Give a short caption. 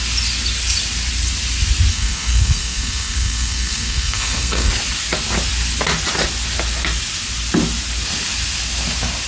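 Shrimp, scallops, onion and mushroom sizzling steadily on a Blackstone flat-top griddle, with a few light clicks.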